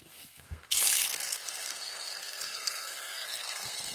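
Aerosol can of shaving cream spraying foam, a steady hiss that starts suddenly about a second in, just after a low knock.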